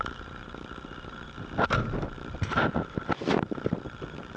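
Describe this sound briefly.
Startup of a Volvo L70F wheel loader.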